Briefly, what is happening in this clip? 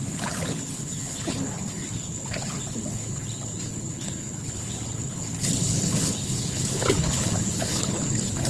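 Water lapping and splashing, with scattered small knocks.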